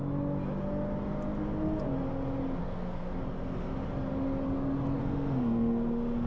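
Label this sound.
car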